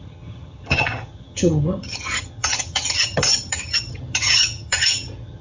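A metal spoon scraping and tapping against a small ceramic saucer and an enamel bowl, a quick run of sharp clinks and short scrapes as grated garlic is scraped off into the bowl.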